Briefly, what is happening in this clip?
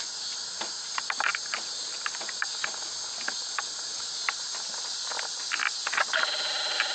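Steady, high-pitched chorus of insects.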